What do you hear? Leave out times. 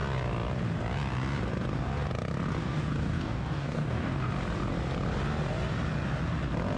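Several dirt bike engines revving hard and unevenly, pitch rising and falling, as riders fight for traction in deep mud.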